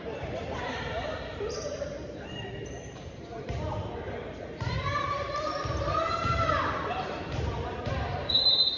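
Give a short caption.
Volleyball match play in a gymnasium: the ball being struck in a rally.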